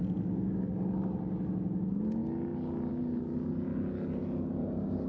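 Racing powerboat engines running at speed, a steady droning hum that rises in pitch a little over one and a half seconds in and then holds.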